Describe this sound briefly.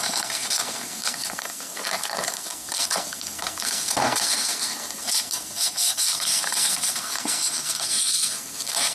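Close-miked crinkling, crackling and tearing of a Pez dispenser's cardboard and clear plastic blister packaging being opened by hand, with scattered clicks and taps.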